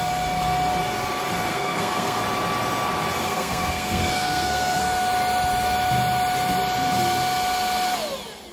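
Xiaomi Mi Vacuum Cleaner Light cordless stick vacuum running with a steady high whine. Near the end it is switched off and the motor spins down with a falling whine.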